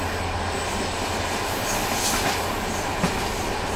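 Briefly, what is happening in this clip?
Moving passenger train heard from inside the carriage: a steady low rumble and hum of the running gear on the rails, with a few faint clicks and rattles.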